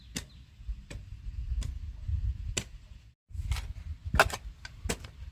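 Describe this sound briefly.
Metal hoe blade chopping into dry, stony soil.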